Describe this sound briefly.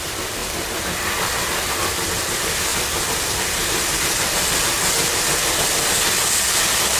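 Steam train double-headed by USA class No. 65 and GWR 57XX pannier tank No. 7715 approaching, its sound growing steadily louder as it nears.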